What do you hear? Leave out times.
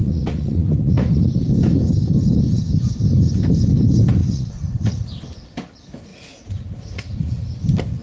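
A few short bird chirps and scattered light knocks.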